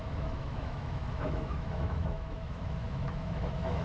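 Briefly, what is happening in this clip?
Sunrise Izumo sleeper train, a 285-series electric multiple unit, running at speed, heard from inside the car: a steady low rumble of wheels on the rails.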